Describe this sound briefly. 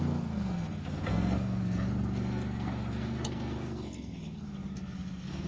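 Truck engine running and being revved, its pitch rising and falling again and again.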